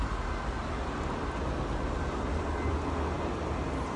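Steady outdoor traffic noise in a car park, an even hiss over a low rumble.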